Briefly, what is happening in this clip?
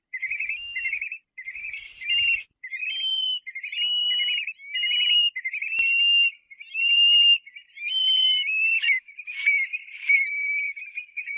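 Eurasian stone-curlews calling.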